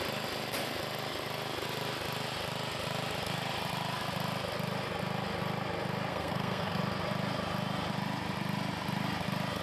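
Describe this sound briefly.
Riding lawn tractor's Briggs & Stratton engine running steadily, with an even pulsing beat and no change in speed.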